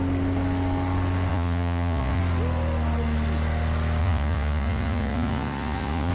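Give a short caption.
Flat Top 200R paramotor engine and propeller running in flight, with wind rushing past.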